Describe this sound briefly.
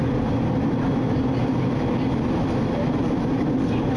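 Train running at speed, heard from inside the carriage.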